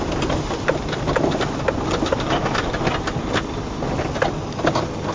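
A steady low engine rumble, with scattered sharp clicks and knocks, some ringing briefly.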